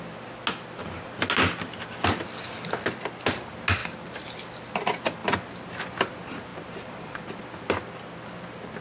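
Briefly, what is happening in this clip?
Plastic laptop case handled on a table: scattered knocks and clicks as it is turned over and set down.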